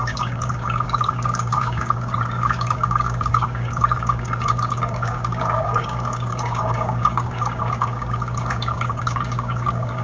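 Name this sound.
water tap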